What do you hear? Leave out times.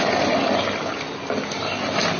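Wooden spoon stirring cluster beans into a sizzling mutton masala in an aluminium pressure cooker: a steady frying sizzle with irregular sharp knocks of the spoon against the pot.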